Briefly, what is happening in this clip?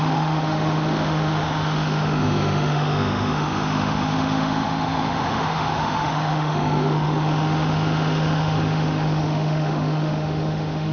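Briggs & Stratton 16 hp opposed-twin engine of a 1990 Montgomery Ward lawn tractor running steadily while the tractor is driven, its pitch rising and falling slightly a few times.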